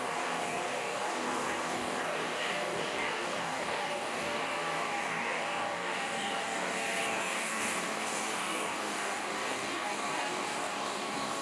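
Engines of several radio-controlled WW1-style model airplanes running together in flight, a steady drone of overlapping engine tones that drift up and down in pitch as the planes circle.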